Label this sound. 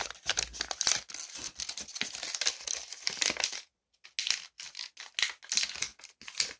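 paper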